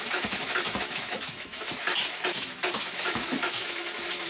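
Toy foam blasters firing over and over, with foam rounds clacking against the plastic LEGO dueling-tree targets: a quick, irregular string of sharp clicks and knocks.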